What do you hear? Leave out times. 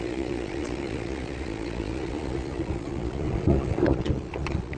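Rear door of a 2010 Chevrolet Avalanche being opened.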